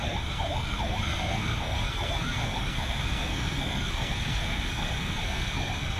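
Police motorcycle siren on the yelp setting: a rapid rising-and-falling wail, about three sweeps a second, over steady wind and road noise from the moving bike.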